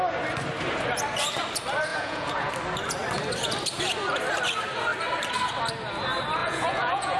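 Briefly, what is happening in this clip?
Indoor volleyball in a large hall.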